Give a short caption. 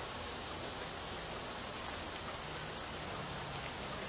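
Cicada singing: one continuous high-pitched buzz, even and unbroken.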